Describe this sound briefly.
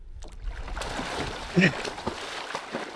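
Water splashing and sloshing as a swimmer splashes water out of a swamped canoe and heaves himself in over the side.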